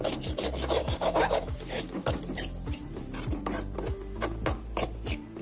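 A spoon scraping and stirring scrambled egg and drumstick leaves around a pan, in repeated strokes a few a second.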